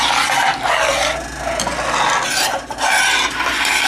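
Metal spoon stirring thick corn atole in a stainless steel pot, scraping the bottom and sides in uneven strokes. The atole is stirred without stopping so it does not stick to the pot and scorch.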